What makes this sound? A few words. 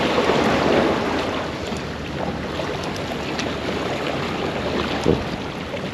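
waves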